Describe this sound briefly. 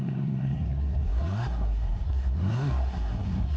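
Mercedes-AMG C43's 3.0-litre twin-turbo V6 through a Fi Exhaust valvetronic catback.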